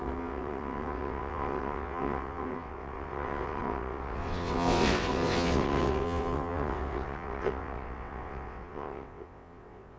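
Small truck's engine running after starting, getting louder around four and a half seconds in as it pulls free of the snowdrift and drives off, then fading away into the distance.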